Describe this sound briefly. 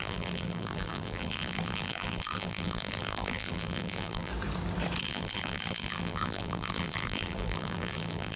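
A husky eating dry dog kibble from a plate: spells of irregular crunching, with small clinks of kibble and teeth on the plate.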